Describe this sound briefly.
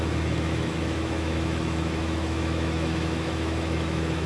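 Military 6x6 wrecker's diesel engine idling steadily.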